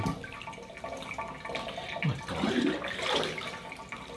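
Water splashing and pouring in a stainless-steel sink as a dog is scrubbed and doused from a jug, with a short low voice-like sound a little past halfway.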